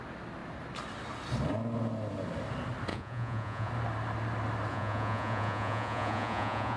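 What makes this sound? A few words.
car engine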